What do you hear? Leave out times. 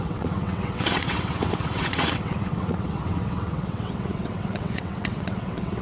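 Outdoor ambience.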